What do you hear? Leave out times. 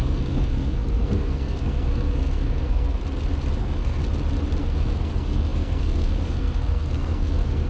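Steady low rumble of a car being driven, heard from inside the cabin.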